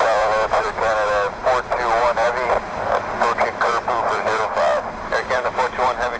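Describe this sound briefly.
Steady jet engine noise from an EVA Air Cargo Boeing 777 freighter's GE90 engines as it turns onto the runway.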